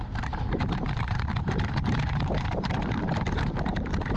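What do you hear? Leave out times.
Wind buffeting an action camera's microphone on a moving bicycle, a steady low rumble, over a rapid, irregular clatter of clicks.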